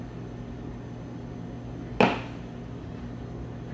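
A single sharp tap a little over one and a half seconds in, a metal hobby knife being set down on the tabletop, over a steady low room hum. Near the end, a brief soft scuff of hands pressing on the foam.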